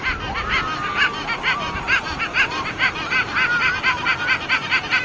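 A child laughing in a long run of quick, high-pitched giggles, about four or five a second, with surf and wind noise underneath.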